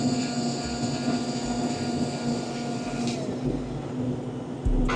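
Self-serve cappuccino machine dispensing, its motor whirring steadily, then stopping about three seconds in with a slight drop in pitch. A short noisy clatter comes near the end.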